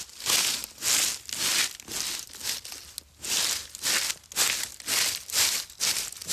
Soundscapes > Nature
Mill St crashing beans shells 11/04/2024
processing dry beans
beans, processing